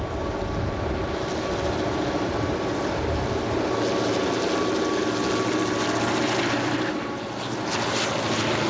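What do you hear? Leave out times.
EMD GP9 diesel locomotives pulling a loaded stone train, their 16-cylinder two-stroke engines drawing steadily louder as they approach.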